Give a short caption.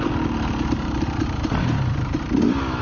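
KTM dirt bike engine under way on a rocky trail, the revs rising and falling over and over as the throttle is worked.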